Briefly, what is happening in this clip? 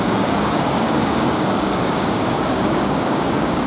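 Steady wash of surf and churning sea water.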